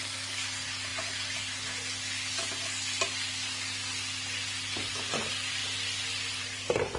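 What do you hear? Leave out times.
Lamb steaks sizzling and frying in a hot pan, an even hiss with occasional small spits and clicks.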